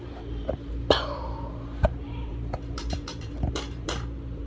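Handling noise from a phone held at arm's length: scattered sharp taps and rubs, with a brief swish about a second in, over a faint steady hum.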